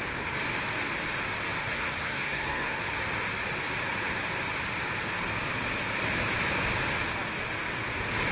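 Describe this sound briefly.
Waterfall in a cave streamway plunging into a pool: a steady rush of falling water.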